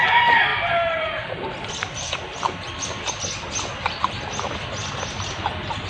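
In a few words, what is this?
rooster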